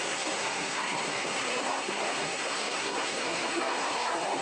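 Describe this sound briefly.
Jet airliner cabin noise: a steady rush of engine and air noise with a faint high whine running through it, and passengers talking indistinctly in the cabin.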